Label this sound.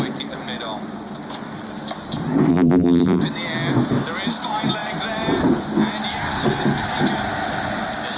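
voices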